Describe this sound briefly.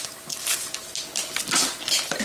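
Gift-wrapping paper on a box crinkling and tearing as it is slit open with a small knife, in scattered sharp crackles and short rustles.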